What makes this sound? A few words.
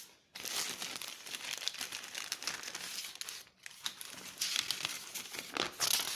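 plastic bag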